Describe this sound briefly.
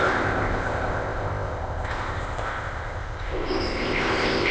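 Sports-hall ambience with a steady hum and a few sharp clicks of table tennis balls.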